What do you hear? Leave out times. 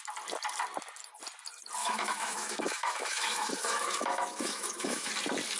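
Water from a garden hose splashing into an empty glass aquarium sump as it is filled to rinse it and check it for leaks.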